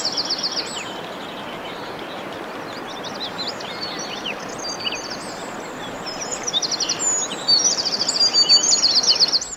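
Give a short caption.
Ocean surf washing over rocky shore ledges.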